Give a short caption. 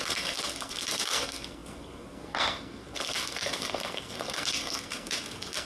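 Plastic syringe wrappers crinkling and tearing open as syringes are unwrapped by hand, in irregular spells.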